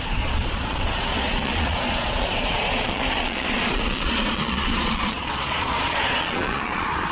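A passing vehicle: a steady rushing noise that swells for a few seconds and then fades.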